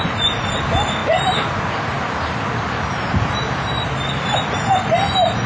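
Young Malinois/Dutch shepherd mix puppy giving short, high whimpers while hanging on and tugging at a burlap tug toy. There is a pair of whimpers about a second in and a few more near the end.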